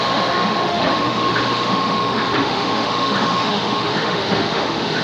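Clay brick-making machine running: a steady mechanical din with a constant high whine and short recurring squeaks. Three sharp knocks stand out, about a second and a half apart.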